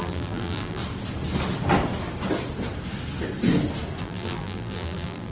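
Felt-tip marker writing on flip-chart paper: a quick, irregular run of short scratchy strokes as letters are drawn.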